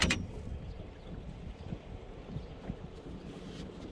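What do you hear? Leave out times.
Wind buffeting the microphone over the steady wash of water around a small fiberglass boat.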